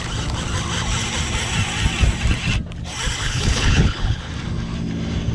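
Wind rumbling on the microphone over a steady rushing hiss of water around a bass boat, cutting out briefly about three seconds in and again near the end.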